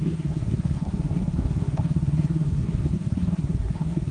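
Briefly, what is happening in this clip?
Boat motor running steadily at low speed, a low, even hum with a fast regular pulse.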